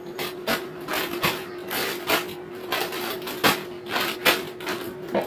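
Plastic snack bags crinkling and rustling as they are handled and sorted, in irregular crackles, over a faint steady hum.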